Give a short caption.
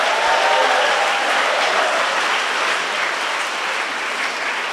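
A congregation applauding steadily.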